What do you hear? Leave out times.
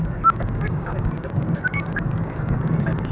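Car dashcam's in-cabin audio sped up about thirty-fold: a steady low hum of road and engine noise with rapid squeaky chirps from sped-up voices and many short clicks.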